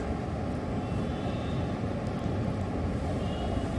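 Steady low rumble and hiss of outdoor background ambience, with no distinct sound event.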